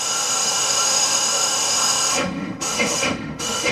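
Electric starter motor on the bus's Detroit Diesel two-stroke 71-series engine whirring in one long try of about two and a half seconds, then three short bursts, without the engine turning over: the one charged battery is too weak to crank it.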